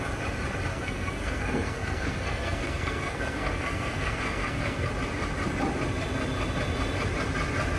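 Rameshwaram–Chennai Express passenger coach rolling slowly through a station, heard from its open door: a steady rumble with a hiss of rushing air.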